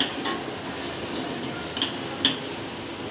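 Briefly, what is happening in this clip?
Stainless-steel kitchenware clanking: a hot steel tiffin box handled in a steel kadai and set down on a steel plate with water. The sound is a string of sharp, irregular knocks, a few of them ringing briefly.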